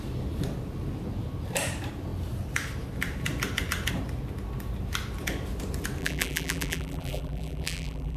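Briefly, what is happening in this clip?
Handlebar light switch on a 1998 Arctic Cat 300 ATV being flicked back and forth by hand.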